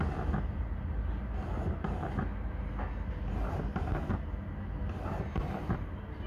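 Canon EF 70-200mm f/2.8L USM lens's repaired ultrasonic focus motor driving the focus back and forth in an autofocus test. It makes short whirring sweeps and irregular clicks, with a sharper click about five and a half seconds in.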